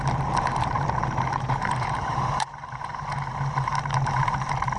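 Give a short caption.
Off-road motorcycle engine running steadily under way on a gravel track, with stones and rattles clicking throughout.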